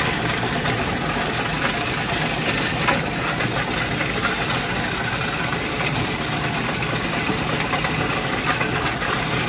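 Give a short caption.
Plastic granulator running steadily while red plastic taillight scrap is fed into its hopper, the motor's steady noise mixed with a constant clatter of pieces being chopped.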